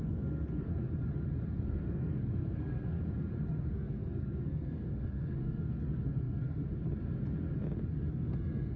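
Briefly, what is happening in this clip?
Cabin noise inside a Boeing 777-300ER rolling along the ground just after landing.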